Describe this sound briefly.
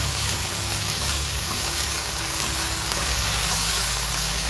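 Raw minced meat and sliced onions sizzling in hot oil in a non-stick karahi, stirred and turned with a silicone spatula: a steady frying hiss.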